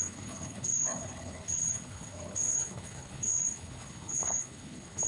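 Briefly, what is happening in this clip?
An insect chirping at night.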